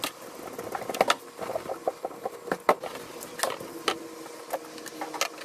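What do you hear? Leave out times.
A stiff brush scrubbing the orange plastic guard and housing of a Stihl FS38 string trimmer in a parts-washer tub of sudsy degreaser. There are quick, repeated scratchy strokes and knocks of plastic against the tub.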